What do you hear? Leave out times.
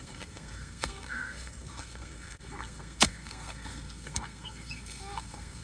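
A hoe chopping into grassy turf.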